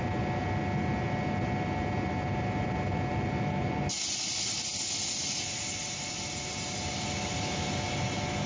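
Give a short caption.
A stationary Trenitalia double-deck electric train (Hitachi Rock) humming steadily, with several constant whining tones over a low rumble.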